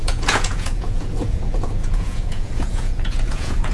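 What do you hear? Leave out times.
Steady low drone of a ferry's engines heard inside a passenger cabin.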